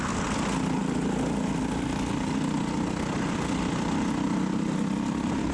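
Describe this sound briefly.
Briggs & Stratton LO206 single-cylinder four-stroke kart engine running at racing speed, heard on board.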